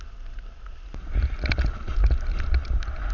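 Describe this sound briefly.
Wind buffeting a helmet-mounted action camera's microphone while riding a snowboard downhill, with the board scraping and chattering over the snow.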